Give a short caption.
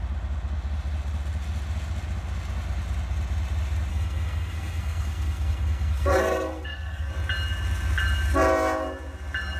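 The diesel engines of a CSX GE ES44AH and a Union Pacific EMD SD70M rumbling steadily as they pull a heavy freight train slowly past.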